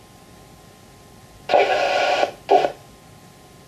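Air traffic control radio feed: faint hiss, broken about halfway by a short burst of transmission with no clear words, then a second, shorter blip.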